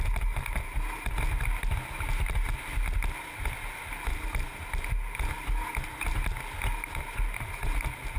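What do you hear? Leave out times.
Honda CRF450X single-cylinder four-stroke dirt bike engine running under way on a dirt trail. It is heard through heavy, uneven wind buffeting on a helmet-mounted camera's microphone.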